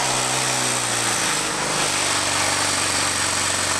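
Toyan four-stroke RC engine on a Nerf flywheel blaster starting up, its pitch rising as it catches, then running steadily.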